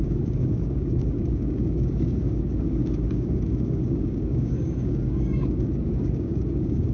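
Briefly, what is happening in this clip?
Steady, low cabin noise inside a Boeing 737-800 airliner: its CFM56 jet engines and the airflow heard through the fuselage, with a few steady low hums under the noise and no change in level.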